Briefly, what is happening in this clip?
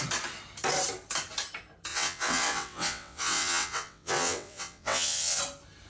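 Steel drywall knife scraping across a sheetrock ceiling patch as joint compound is spread and feathered, in a quick series of short, irregular strokes.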